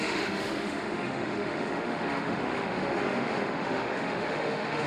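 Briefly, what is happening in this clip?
Street stock race cars' engines running at race speed on a short oval, several engines overlapping and rising and falling in pitch as the cars pass.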